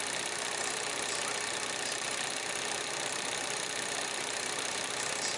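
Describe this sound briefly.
A steady mechanical hum with hiss, holding several fixed tones and never changing in pitch or level, with a few faint ticks.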